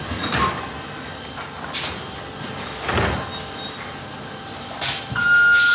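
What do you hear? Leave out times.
Electric Heil sideloader garbage truck's automated arm gripping, lifting and emptying a recycling cart.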